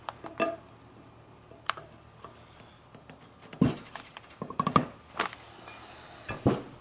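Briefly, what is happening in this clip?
Irregular light clicks and clinks of hard parts being handled, as urethane bushings are lined up and pushed by hand into a Total Chaos upper control arm's bushing bores.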